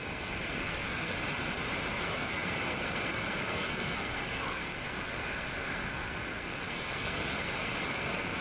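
Small waves breaking and washing up a pebble beach. The surf is quiet, with swells of wash about three seconds in and again near the end.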